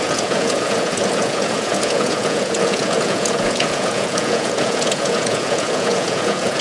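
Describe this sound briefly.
Steady rain falling on a window and its ledge: an even hiss with many individual drops ticking sharply through it.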